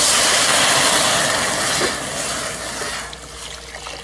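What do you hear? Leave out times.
Water poured into a hot stainless steel pot of corn and onions browning in butter.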